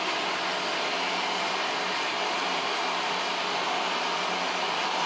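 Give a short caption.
Gekko InLine Spinner centrifugal gravity concentrator running in concentrating mode, its ribbed bowl spinning with slurry feeding in: a loud, steady whirring rush with several steady hum tones underneath.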